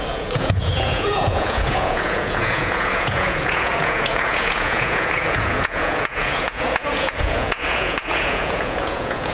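Table tennis ball clicking off the bats and the table during a rally, a fast run of sharp clicks a little past the middle, over the background chatter of a large sports hall.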